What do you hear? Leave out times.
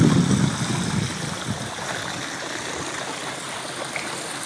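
Water spilling from a raised spa over its stone spillway and splashing steadily into a swimming pool.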